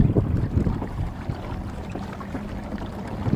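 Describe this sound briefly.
Wind buffeting the microphone over the rush and splash of water along the hull of a Hobie trimaran sailing kayak under sail.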